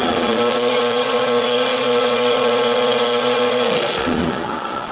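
Electric buzz from a sound-and-light installation's devices: a steady pitched hum for about four seconds that cuts off, followed by a sharp thump near the end.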